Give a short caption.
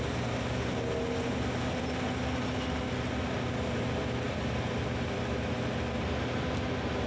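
Horizontal directional drilling rig's diesel engine running with a steady, even drone.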